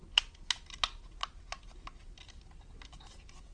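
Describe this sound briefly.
Light plastic clicks and taps from handling the Makerfire Armor 65 Lite's small plastic transmitter as its sticks are worked.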